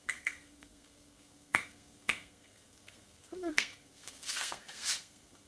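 Finger snapping: about five sharp snaps at irregular intervals, as if calling a cat over.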